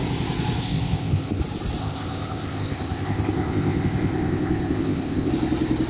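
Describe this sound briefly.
An engine running steadily.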